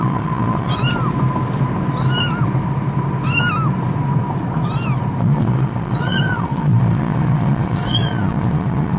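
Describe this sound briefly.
Young calico kitten meowing repeatedly in a cardboard box.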